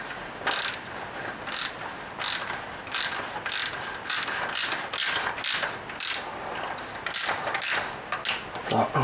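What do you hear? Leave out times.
Socket ratchet clicking as it spins a motorcycle fork's top cap onto the fork tube.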